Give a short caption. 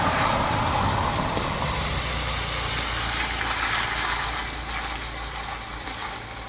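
Steady rain with a car passing on the wet road.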